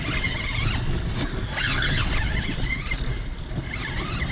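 Spinning reel being cranked to reel in a hooked fish, over a steady low rumble of wind on the microphone.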